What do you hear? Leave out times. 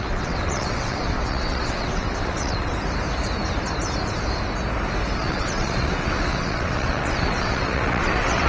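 Steady outdoor rumble and hiss with faint high ticks.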